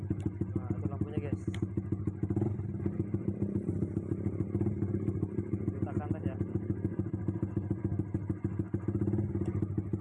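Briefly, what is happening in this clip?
Honda Supra GTR 150's single-cylinder engine running as the motorcycle rides along the road, heard close up from the handlebars.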